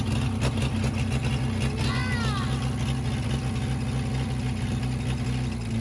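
Komatsu D20A dozer's diesel engine running steadily, freshly started. Its note shifts slightly near the end.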